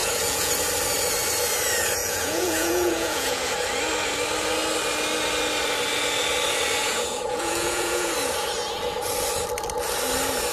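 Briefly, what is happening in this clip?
Huina 1593 radio-controlled excavator's electric motors whining steadily, the pitch rising and falling over and over as the boom, arm and bucket are worked.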